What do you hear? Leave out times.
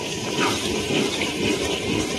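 Thick black-eyed pea dal sizzling steadily in hot oil in a pot while it is stirred with a wooden spoon: the bhuna frying stage, with cumin seeds just mixed in.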